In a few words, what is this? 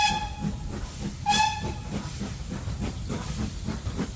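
steam locomotive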